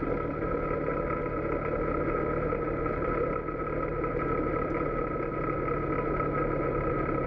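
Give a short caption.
Polaris Sportsman 570 ATV's single-cylinder engine running at a steady cruise, with a steady whine over the engine and road noise.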